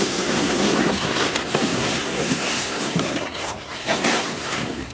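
Water from a garden hose spray nozzle jetting up and splashing into a plastic kiddie pool, a steady hissing spray. From about three seconds in, a dog bites and paws at the nozzle, breaking the spray into choppy, irregular splashes.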